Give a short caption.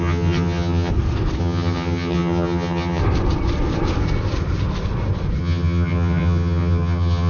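Sponge scrubbing glue residue off a box truck's painted metal side panel, with a run of short, scratchy rubbing strokes. A steady low rumble sits underneath.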